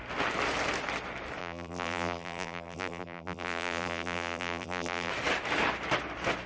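Plastic packaging crinkling and rustling in irregular crackles as a plastic mailer bag of clothes is handled and opened.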